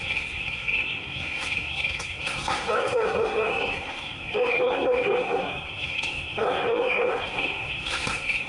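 Night insects, crickets, chirring steadily in a high, constant pulsing chorus. Over it, bouts of a lower rapid pulsing animal call come and go every couple of seconds from about two seconds in, with a few sharp cracks.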